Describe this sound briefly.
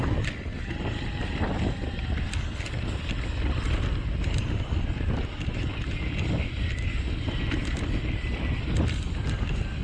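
Wind buffeting the microphone over the rumble of a mountain bike's tyres on a rough dirt trail during a fast descent, with frequent small knocks and rattles as the bike goes over bumps.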